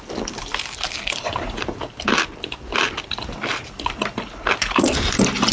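A person chewing and biting into a spicy chicken wing, heard close up: scattered wet clicks and small crunches from the mouth, coming more thickly near the end.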